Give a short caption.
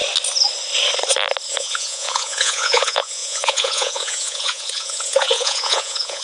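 Hands scooping and sloshing a liquid fertilizer mixture in a bucket, with scattered knocks and scrapes of handling.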